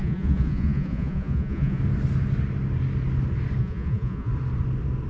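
Steady low engine drone with a few held tones, slowly growing fainter.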